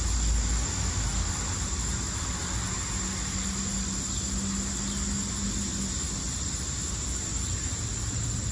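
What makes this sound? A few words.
cicada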